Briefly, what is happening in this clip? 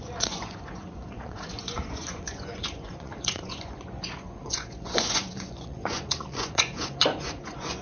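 Close-up eating sounds from a meal of veg fried rice and chicken rezala.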